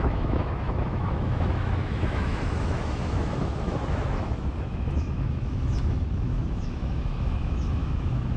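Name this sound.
wind noise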